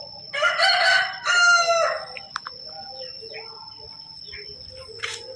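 A rooster crowing once, starting about half a second in and lasting about a second and a half.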